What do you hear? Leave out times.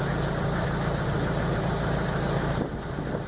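Small ferry boat's engine running with a steady low hum.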